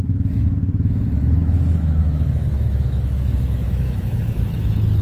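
A motor vehicle's engine running steadily at low revs, a low rumble that grows slightly louder in the middle.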